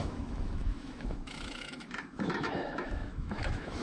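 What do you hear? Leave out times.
Mountain bike rolling on a dirt trail.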